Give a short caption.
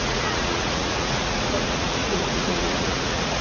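Devi's Falls in Pokhara, a waterfall plunging into a narrow rock gorge, giving a steady rushing noise. The flow is low in the dry winter season.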